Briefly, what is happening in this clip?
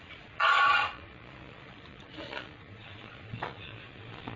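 Metal clinks and taps as a screwdriver knocks against the metal pipes and panels of a chest freezer's compressor compartment.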